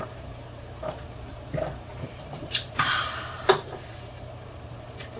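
A person gulping a drink from a can, swallowing roughly once a second. Then comes a breathy exhale about two and a half seconds in, and a single sharp knock as the can is set down.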